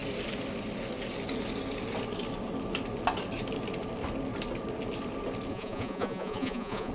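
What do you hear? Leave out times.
Egg sizzling in a hot steel wok under a steady background roar, with a steel wok ladle tapping and scraping on the wok.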